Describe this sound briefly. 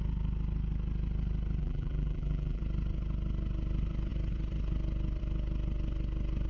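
Stage 2 Subaru WRX's turbocharged flat-four idling steadily through an Invidia downpipe and Tomei cat-back exhaust, heard close to the tailpipe.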